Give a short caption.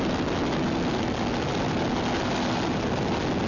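KTM Duke 200's single-cylinder engine holding a steady high speed, with heavy wind buffeting on the microphone over a constant engine hum.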